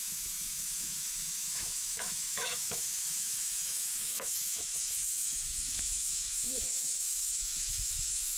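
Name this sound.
frying food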